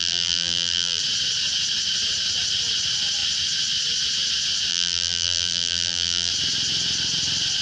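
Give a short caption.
Steady, high-pitched insect chorus, unbroken throughout.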